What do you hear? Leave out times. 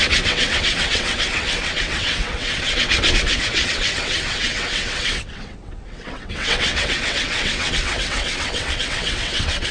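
Sandpaper of about 220 grit on a hand sanding block, rubbed in rapid back-and-forth strokes over a thin plywood sheet. The sanding comes in stretches, broken by three short pauses.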